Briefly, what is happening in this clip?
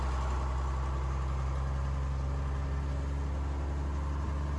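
Gardner 180 six-cylinder diesel engine of a classic Atkinson lorry, heard from inside the cab while driving.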